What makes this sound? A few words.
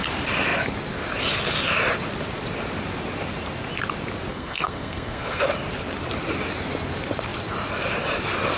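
insect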